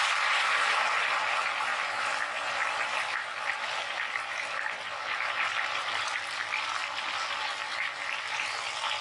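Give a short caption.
Ghevar batter sizzling in a pot of hot oil.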